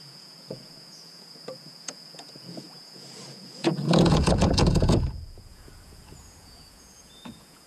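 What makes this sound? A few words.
anchor pole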